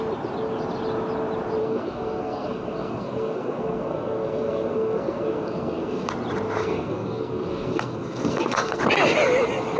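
Outdoor background noise with a low hooting tone that pulses on and off in short even beats for about six seconds. A couple of sharp clicks and a brief flurry of knocks and movement come near the end.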